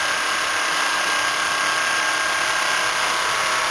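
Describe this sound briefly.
Double-needle quilting machine running and stitching with a steady mechanical whine.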